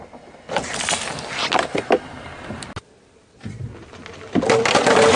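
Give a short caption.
A car tyre rolling slowly over small objects on asphalt and crushing them: a tube of paste, a plastic soft-drink bottle, a squishy toy. It comes as several short separate bursts of crunching and cracking.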